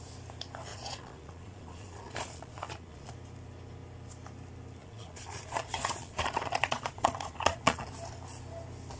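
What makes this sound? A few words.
plastic bag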